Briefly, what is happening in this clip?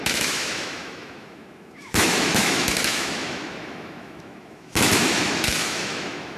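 A 25-shot, 200-gram Thunder God fanned salute cake firing shot after shot.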